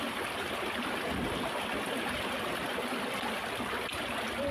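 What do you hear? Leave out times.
Small stream running over rocks: a steady rush and trickle of water.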